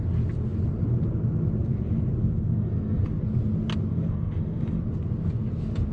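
2021 Volkswagen Jetta GLI's turbocharged 2.0-litre four-cylinder engine running in eco mode while the car drives, a steady low hum mixed with road noise heard from inside the cabin. A sharp click comes at the very start.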